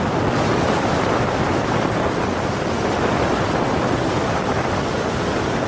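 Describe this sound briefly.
Cessna 172's piston engine and propeller running steadily, with rushing air, as a continuous even drone.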